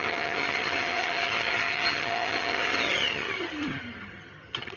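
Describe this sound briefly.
Shark Rocket DuoClean stick vacuum running steadily with a high whine while sucking up rice from a hardwood floor.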